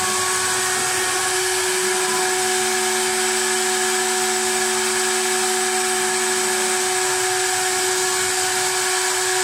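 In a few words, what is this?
CNC wood lathe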